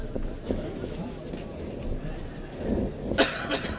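Indistinct talk of several people close by, with a loud cough about three and a half seconds in.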